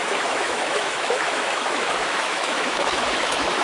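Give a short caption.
Shallow, fast-flowing stream running over a gravel bed.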